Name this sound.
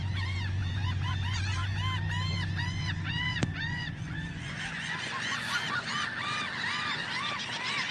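gull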